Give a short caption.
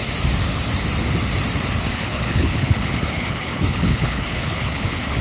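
Steady rushing of a waterfall, several small falls pouring over rock ledges into a pool, with wind buffeting the microphone in low gusts.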